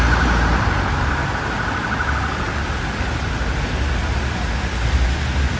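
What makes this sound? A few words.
siren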